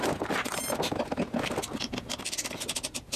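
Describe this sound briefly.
Car battery being installed in an engine bay: a run of metallic clunks, clicks and scrapes as the battery is set in and fitted.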